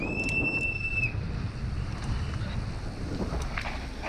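Wind buffeting the camera microphone and tyres rumbling on asphalt as a downhill mountain bike descends fast, with a high steady squeal lasting about a second near the start.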